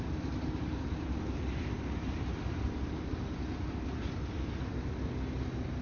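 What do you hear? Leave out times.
Scania R-series tipper truck's diesel engine idling steadily.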